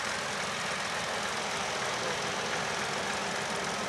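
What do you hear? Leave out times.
Case IH utility tractor's engine running steadily as the tractor drives across a field pulling a broadcast seed spreader.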